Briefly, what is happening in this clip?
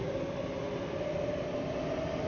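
Three-car Kaohsiung MRT metro train heard from inside a car as it accelerates: a motor whine rises slowly in pitch while the running noise grows steadily louder.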